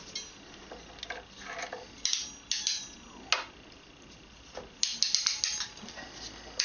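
Ratcheting wire crimper clicking through its ratchet as a connector is crimped onto a wire, with a quick run of clicks about four and a half seconds in. Scattered single clicks of plastic parts being handled.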